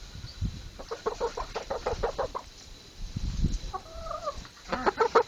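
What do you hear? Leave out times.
Hens clucking close by in several runs of quick, repeated clucks with quiet gaps between them.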